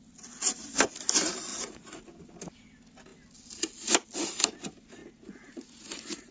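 Small knife cutting a red onion on a stainless steel plate: crisp cuts through the onion and sharp clicks as the blade meets the metal, coming irregularly.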